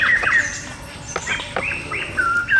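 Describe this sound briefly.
Birds chirping and calling.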